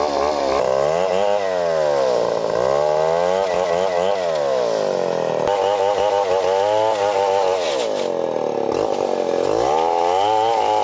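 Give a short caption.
Stihl 070 two-stroke chainsaw running steadily.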